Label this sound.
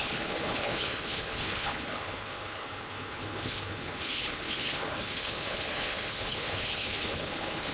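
vacuum cleaner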